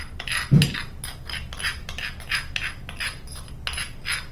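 A metal spoon scraping crushed cumin out of a stone mortar in short repeated strokes, about three a second, with one dull knock about a second in.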